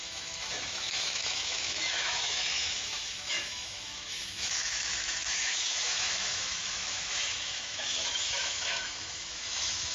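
Plantain halves sizzling as they fry in coconut oil in a cast-iron skillet, with a metal spatula scraping and clicking against the pan as they are turned. The sizzle swells louder twice.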